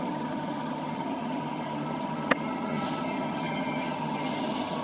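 Automatic car wash tunnel machinery (pumps, spray arms and brushes) running with a steady hum and water noise, heard through the viewing-window glass, with one sharp click about halfway through.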